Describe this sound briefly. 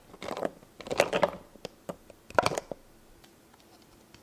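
Food processor pulsing cold butter cubes into flour for pie dough: a string of short motor bursts.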